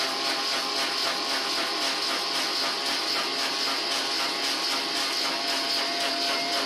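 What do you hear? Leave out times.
Multi-spindle copy lathe turning wooden pickaxe handle blanks: a steady, loud machine whine with the rasp of the cutter cutting wood.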